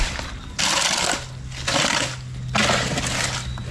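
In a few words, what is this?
shovel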